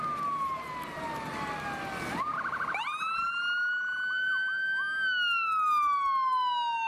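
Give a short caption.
Several emergency vehicle sirens sounding together, slow wailing sweeps up and down that overlap.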